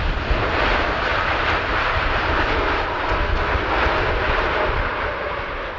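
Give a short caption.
A Boeing 777-300ER's GE90 jet engines during the landing rollout.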